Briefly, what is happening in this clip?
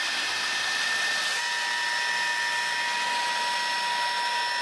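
High-speed spindle of a 4-axis CNC router running with a steady high whine over a broad hiss as its side-mounted bit drills into the side of a block.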